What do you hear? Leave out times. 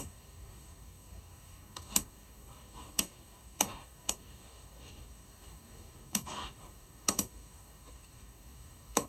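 Irregular single and double clicks of a computer pointing device, sparse and sharp against a very quiet room.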